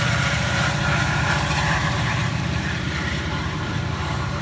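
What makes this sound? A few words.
diesel locomotive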